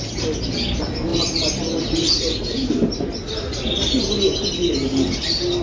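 Caged birds calling: short low notes overlapping with higher chirps and twitters.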